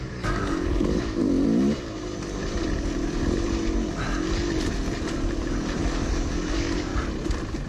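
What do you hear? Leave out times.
Yamaha YZ250 single-cylinder two-stroke dirt bike engine being ridden, its revs rising and falling with the throttle.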